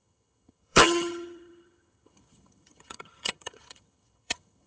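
A single shot from a Benjamin Bulldog .357 pre-charged pneumatic air rifle about a second in: a sharp crack followed by a ringing tone that fades over about a second. Then a run of metallic clicks as the side cocking lever is worked to cycle the next bullet, ending in one sharp click.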